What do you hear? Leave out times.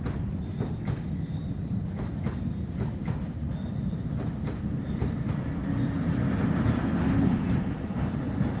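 Container freight train's wagons rolling past: a steady low rumble with clattering over the rail joints and a high wheel squeal that comes and goes.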